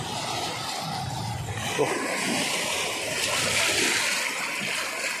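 Shallow sea water washing over a rocky reef flat, with surf breaking further out: a steady rushing that swells a little in the middle.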